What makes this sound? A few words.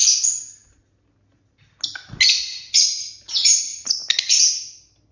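lovebird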